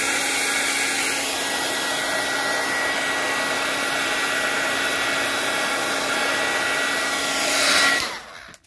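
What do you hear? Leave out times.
Handheld heat gun running steadily.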